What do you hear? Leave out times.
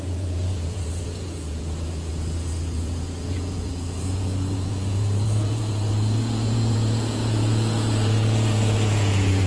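Engine of a lifted four-wheel-drive driving slowly up a rocky track past the camera.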